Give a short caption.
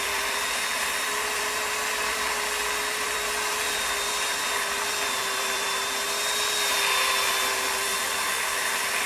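Birds chirp briefly.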